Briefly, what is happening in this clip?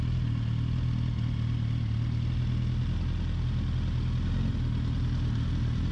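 Yamaha R1 RN19 crossplane inline-four engine in a Raptor quad, idling steadily through its twin exhaust silencers.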